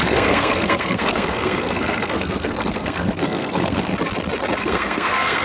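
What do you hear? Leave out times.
Off-road buggy engine pulling along with a slowly rising pitch.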